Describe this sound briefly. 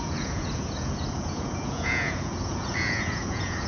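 Crows cawing: short, harsh calls in scattered clusters, a few at a time, over a steady high hiss.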